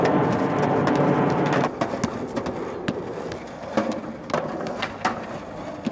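Skateboard wheels rumbling steadily over concrete for about two and a half seconds, then stopping suddenly. Several sharp clacks of the board hitting the ground follow.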